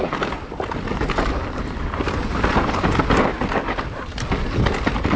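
Mountain bike riding down a rough trail: wind rumbling on the microphone, with a constant irregular rattle and knocking of tyres and frame over the ground.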